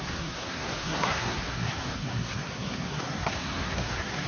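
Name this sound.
wind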